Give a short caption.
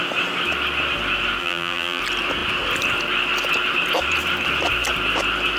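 A steady chorus of many frogs calling together, unbroken throughout, with scattered short clicks and taps of eating over it.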